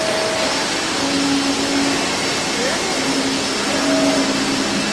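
DAMA HDC-1640 high-speed drilling center running: a steady hiss with a hum that holds one pitch at a time and shifts pitch a few times.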